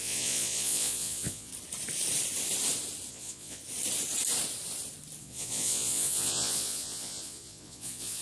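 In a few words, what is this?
leaf raking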